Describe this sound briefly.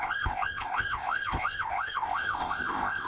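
Ambulance siren.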